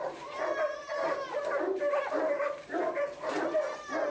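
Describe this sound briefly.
Several kennelled dogs barking, yelping and whining at once in a continuous din, an excited reaction to their handler.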